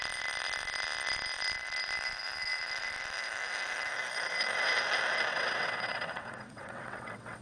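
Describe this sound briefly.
A steel ball spinning round inside a glass bowl, driven by the rotating field of a pulse-driven toroidal coil: a steady whirring rattle with a high ringing note.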